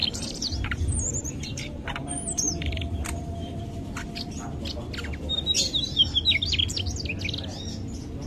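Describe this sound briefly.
Mugimaki flycatcher singing: three bouts of rapid, high, twittering phrases, with short pauses between them.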